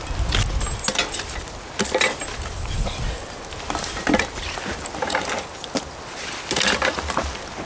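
Small dry sticks being laid and dropped onto the cast-iron lids of Dutch ovens heaped with embers: irregular light clatters and knocks of wood on wood and iron, the loudest near the end.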